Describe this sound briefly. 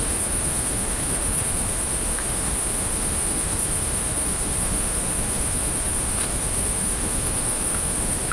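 Steady high-pitched chirring of night insects, unbroken throughout.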